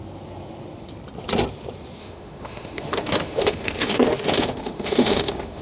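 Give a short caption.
Metallic clinking and rattling from battery cables, terminals and a tool being handled while wiring is disconnected from a boat's battery switch, in two spells of quick irregular clicks with a single click between them.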